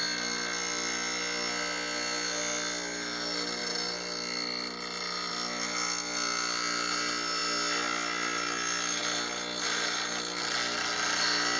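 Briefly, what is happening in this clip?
Bench grinder motor running with a steady hum.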